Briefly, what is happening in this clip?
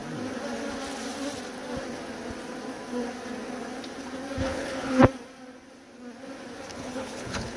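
A colony of honey bees buzzing steadily as a dense, even hum.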